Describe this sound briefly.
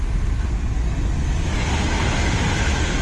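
Class 390 Pendolino electric express passing at speed.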